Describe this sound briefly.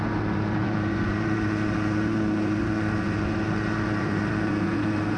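Paramotor trike's engine and propeller running hard and steady through the takeoff and climb.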